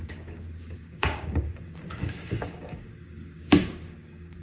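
Tarot cards being handled: two sharp snaps, about a second in and again near the end, with faint ticks between.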